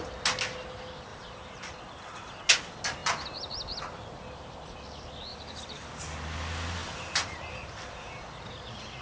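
A handful of sharp clacks and knocks, scattered a second or several apart, with short bird twittering in between.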